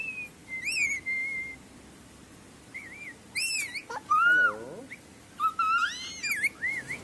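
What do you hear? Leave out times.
Pet lories whistling in a cage: a run of short, wavering whistled notes with sharp high chirps between them.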